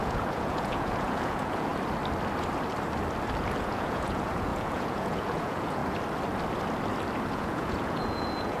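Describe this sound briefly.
Shallow water running steadily over rocks.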